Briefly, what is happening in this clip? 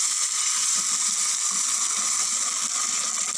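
Wire whisk stirring and scraping round a small stainless steel saucepan as a spoonful of butter goes into freshly made golden caramel, the hot caramel sizzling steadily.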